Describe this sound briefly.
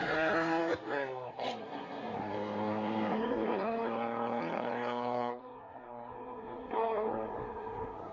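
A car engine accelerating hard.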